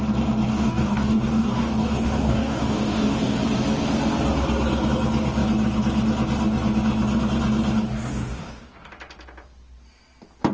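LS V8 idling steadily at about 1000 rpm on its first start, then shut off about seven and a half seconds in, after which it goes much quieter. A single sharp click follows near the end.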